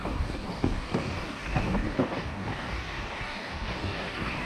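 Scale RC crawler driving along a dirt trail: a steady drivetrain hum with irregular crunches and clicks from its tyres rolling over dirt and stones, thickest in the first half.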